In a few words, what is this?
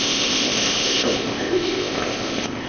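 running water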